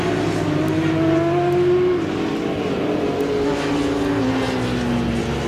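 Superbike racing motorcycle engines running hard on the circuit, several at once, their pitch slowly rising and falling.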